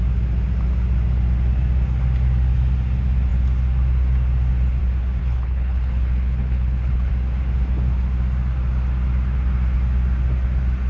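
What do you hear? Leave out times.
Stagecoach London bus 13067, a double-decker, driving, heard from inside on the upper deck: a steady low rumble with a faint whine that rises and falls with the bus's speed, the sound likened to an electric train.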